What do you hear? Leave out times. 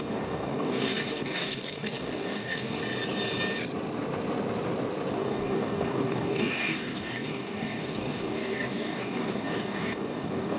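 Bandsaw running and cutting through a weathered white oak barn board, a steady dense whir.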